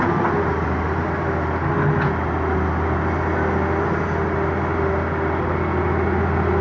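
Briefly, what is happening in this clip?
Steady drone of heavy diesel engines from a Doosan wheeled excavator loading soil and a tractor running beside it.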